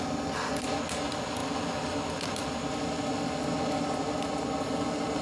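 Wood-fired brass samovar heating up: a steady hum of several held tones over a rushing bed, with scattered sharp crackles and clicks.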